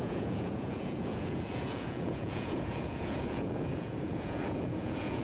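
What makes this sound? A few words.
jet airliner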